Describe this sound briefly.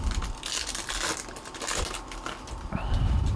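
Foil trading-card pack wrappers being torn open and crinkled, with cards handled and tapped between the tears, quiet and in short repeated bursts.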